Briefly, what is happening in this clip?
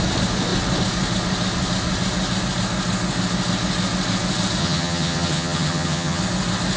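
Bangladesh Railway diesel locomotive.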